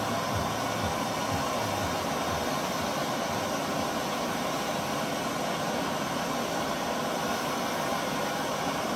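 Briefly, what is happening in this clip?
Handheld gas torch flame hissing steadily while it heats a bronze casting at a filler rod, a brazing joint being made.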